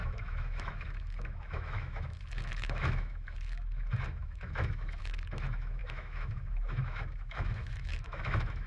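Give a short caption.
The hull of a 1971 AMF Sunfish sailboat underway through choppy water, with waves slapping and spray splashing irregularly against it, under a steady low rumble of wind buffeting the microphone.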